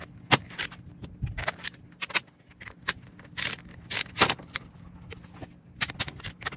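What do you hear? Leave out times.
Hand socket ratchet clicking in short irregular runs, with metal clinks, as the cover bolts of a John Deere hydraulic pump are tightened down.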